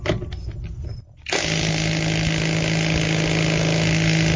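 Cordless brushless impact wrench on its high setting, run in reverse on a wheel lug nut: after a few light clicks, it starts hammering about one and a half seconds in and keeps hammering steadily, breaking loose a lug nut torqued to 120 foot-pounds.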